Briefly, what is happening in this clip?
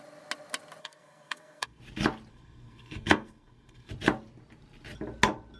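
A kitchen knife cutting vegetables on a wooden cutting board.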